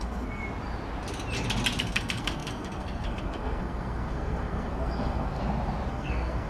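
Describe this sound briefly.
A metal security screen door's handle and latch clicking and knocking as the door is opened.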